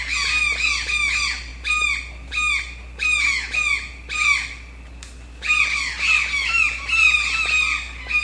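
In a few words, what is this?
parakeet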